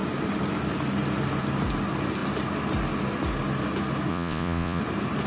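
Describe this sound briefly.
Cottage-cheese doughnuts (papanași) deep-frying in hot oil in a pan: a steady sizzle with fine crackling, over a low steady hum.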